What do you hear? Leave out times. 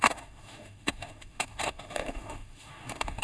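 Small hand digging shovel scraping and chopping into soil in a freshly dug hole.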